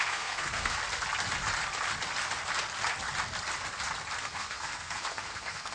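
Audience applauding: dense, steady clapping from a crowd that thins a little toward the end.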